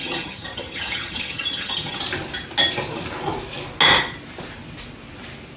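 Wire whisk beating a thin balsamic vinegar sauce in a bowl, its wires clicking and scraping against the sides. About three and a half seconds in comes a single loud clank, then it goes much quieter.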